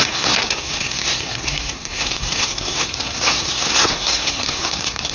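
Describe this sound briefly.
Iron harvest sickles clinking and knocking together as they are gathered into a pile, with dry wheat straw rustling and crackling as it is bound around them. The clicks come irregularly throughout.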